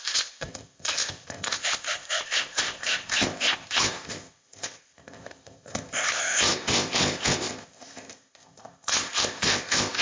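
Milwaukee M18 Fuel cordless impact gun hammering bolts tight, in three runs of rapid rattling impacts.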